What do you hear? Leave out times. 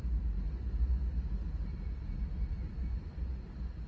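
Low, steady rumble in a car's cabin.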